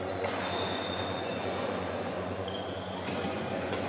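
Badminton players' court shoes squeaking on the hall floor during a rally, in short high squeals, with a sharp racket hit on the shuttlecock about half a second in and another near the end. A steady low hum runs underneath.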